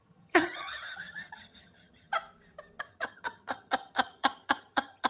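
Rhythmic laughter: short pulses about four a second, from about two seconds in until near the end, after one sharp, wavering cry about half a second in.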